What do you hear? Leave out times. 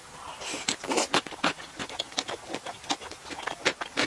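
Close-miked chewing of beef tripe and crunchy gongcai stems in spicy hotpot broth.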